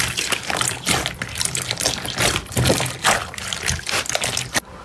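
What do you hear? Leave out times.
Hands squishing and kneading clear green slime packed with white foam beads, a dense run of small crackles and squelches.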